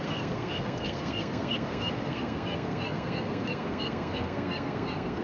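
Steady beach ambience of wind and surf, with a regular run of short, high chirps about three a second that stops about a second before the end.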